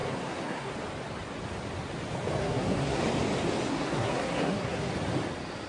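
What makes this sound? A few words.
sea waves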